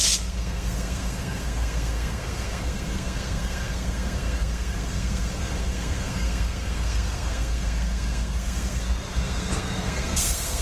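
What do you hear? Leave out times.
A Norfolk Southern freight train led by SD60E diesel-electric locomotives rumbles heavily as it rolls past at close range.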